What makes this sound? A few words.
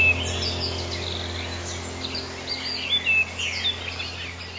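birds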